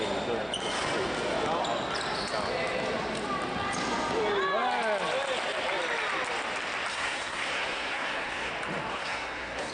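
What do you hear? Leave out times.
Badminton hall ambience: rackets sharply striking shuttlecocks on several courts, with players' voices calling out, echoing in a large hall.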